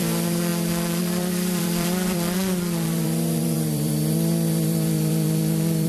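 Quadcopter's four Sunnysky 980 kV brushless motors spinning 10x4.5 APC propellers in low flight: a steady, pitched hum. The pitch wavers a little about halfway through and dips slightly about four seconds in, as the throttle changes.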